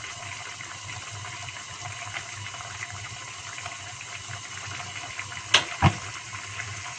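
Chicken and broth simmering in a wok over a gas burner, with faint bubbling and a steady low hum. About two-thirds of the way through come two sharp knocks in quick succession.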